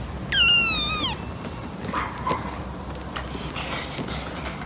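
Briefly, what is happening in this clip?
A young kitten mewing.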